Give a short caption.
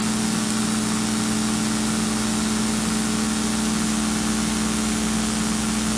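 Steady machine hum with faint hiss, unchanging, with no sound from the filmed scene. The footage is silent Standard 8 cine film, so the hum comes from the playback or transfer equipment.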